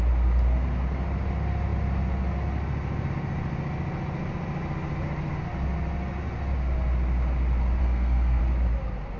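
Hino Rainbow HR city bus heard from inside the cabin: its diesel engine drones low and steady over road noise. The drone eases off about three seconds in and builds again about six seconds in.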